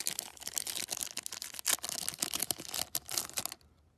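Foil trading-card pack wrapper crinkling and tearing as it is pulled open by hand: a dense run of crackles that stops about three and a half seconds in.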